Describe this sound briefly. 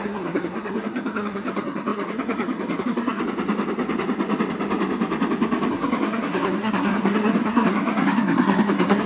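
GWR Manor class 4-6-0 steam locomotive 7812 'Erlestoke Manor' running along the line towards the listener with its carriages.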